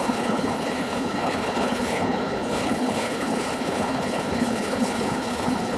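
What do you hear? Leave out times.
Airbrush spraying paint: a steady hiss of air.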